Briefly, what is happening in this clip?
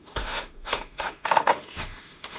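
The plastic oil-fill cap and dipstick of a riding mower engine are being unscrewed, pulled out and put back to check the oil.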